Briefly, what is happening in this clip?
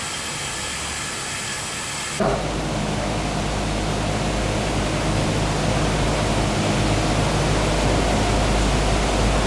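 Steady hissing rush from a steam-heated press for old black beeswax combs, with melted wax and water running from its spout into a bucket.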